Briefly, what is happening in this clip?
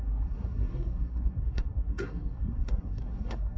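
Steady low rumble of road traffic.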